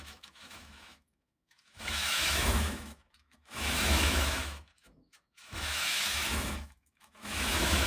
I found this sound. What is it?
Sound effects > Objects / House appliances
Broom - Cleaning a hard wooden floor
Clean a parquet floor with a hard wicker broom. * No background noise. * No reverb nor echo. * Clean sound, close range. Recorded with Iphone or Thomann micro t.bone SC 420.
hardfloor, floor, brush, wood, wicker, sweeping, sweep, loft, witch, dust, wooden, cleaning, clean, broom, wipe, parquet, attic